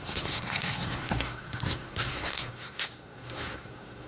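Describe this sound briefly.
Paper sticky note and pen being handled close to the microphone.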